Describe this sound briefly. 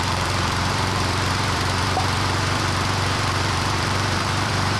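Brand-new Honda HRN216 lawn mower's GCV170 single-cylinder engine running steadily, just after starting on its first pull, on its first break-in run.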